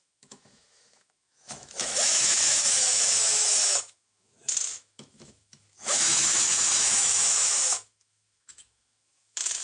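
Handheld power drill running in two bursts of about two seconds each, drilling into the butt of a wooden gunstock. Short handling clicks come between and after the bursts.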